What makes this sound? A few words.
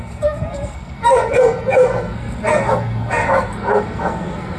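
dog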